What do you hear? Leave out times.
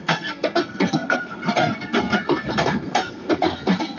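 Passenger coaches of a train rolling past, their wheels clicking and knocking over the rail joints in an irregular run.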